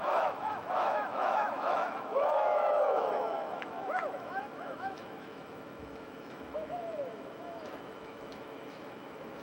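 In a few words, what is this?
team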